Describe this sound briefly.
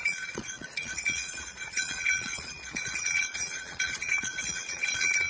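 Bear bell jingling over and over in time with a hiker's stride, its ringing tones steady throughout, with footsteps on a dirt trail beneath it.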